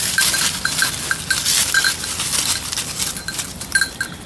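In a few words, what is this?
goat bell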